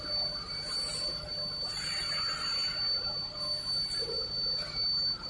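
Production-line machinery running: a steady high-pitched whine over a low rumble, with a brief hiss about two seconds in.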